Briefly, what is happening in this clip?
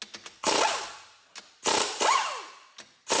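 Impact wrench hammering in four short bursts on the 14 mm cylinder head bolts of a 1994 Kawasaki Bayou 300 engine, loosening them. A few light clicks come before the first burst, and after each burst the tool's whine falls away.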